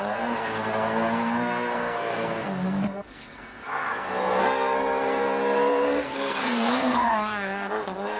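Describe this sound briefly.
Peugeot 306 Group A rally car's two-litre four-cylinder engine at full racing revs, its pitch climbing and dropping with throttle and gear changes.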